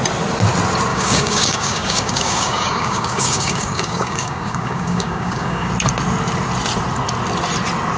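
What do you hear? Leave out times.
Paper food wrapper crinkling and rustling in bursts.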